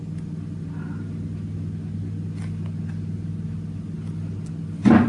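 A single sharp metallic clack from a Zippo lighter being handled, about four and a half seconds in, followed by a couple of smaller knocks. A steady low hum runs underneath.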